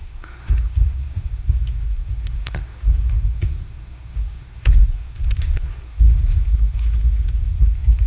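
Computer keyboard typing: irregular key clicks over a low rumble.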